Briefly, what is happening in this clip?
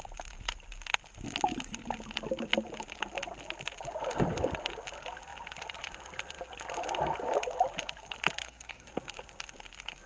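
Underwater sound on a shallow reef: a constant fine crackling.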